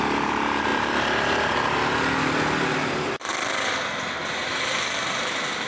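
Motor scooter engine running close by, stopping abruptly about three seconds in, followed by steady outdoor background noise.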